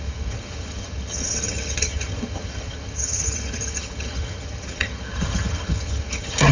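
Scissors cutting through shirt fabric along a sleeve seam: two slow snips of the blades through the cloth. Near the end come two sharp clicks.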